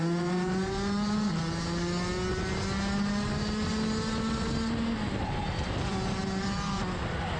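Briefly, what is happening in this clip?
Rotax DD2 racing kart's 125 cc two-stroke engine running at race pace, its revs repeatedly rising and falling as it accelerates out of corners and backs off into them.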